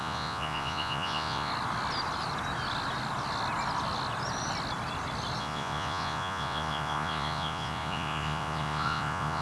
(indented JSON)
{
  "title": "Rijeka, Croatia - Grasshoppers, Birds - 2",
  "date": "2013-05-19 19:45:00",
  "latitude": "45.33",
  "longitude": "14.47",
  "altitude": "150",
  "timezone": "Europe/Zagreb"
}